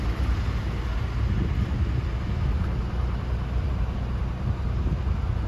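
Steady road noise of a moving car heard from inside the cabin: a continuous low rumble of tyres and engine with a fainter hiss above it.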